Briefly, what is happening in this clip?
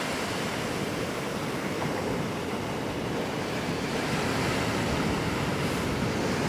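Ocean surf breaking on a black-sand beach.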